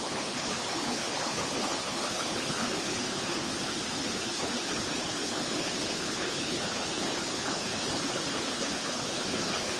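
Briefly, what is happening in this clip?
Tall waterfall plunging down a cliff face: a loud, steady rush of falling water that holds unchanged throughout.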